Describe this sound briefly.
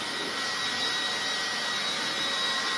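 Electric leaf blower running steadily, a rush of air with a steady high motor whine, its nozzle blowing into a wet dog's thick coat to dry it.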